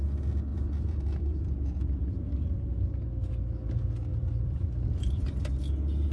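Car interior road noise heard from inside the cabin while riding: a steady low rumble, with a few light clicks about four and a half seconds in.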